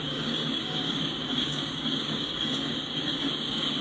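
Freight cars, covered hoppers and a tank car, rolling slowly past: a steady rumble of steel wheels on rail, with a constant high hiss over it.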